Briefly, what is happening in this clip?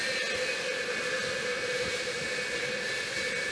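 An F-4 Phantom's twin J79 turbojets running on a ground test run: a loud jet roar with the J79's high howling whine, which drifts slightly lower in pitch.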